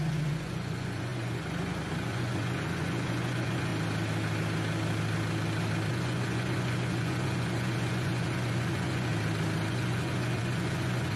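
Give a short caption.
Ford Ranger PX turbo-diesel engine starting and running, its first start after a replacement billet-wheel turbocharger was fitted.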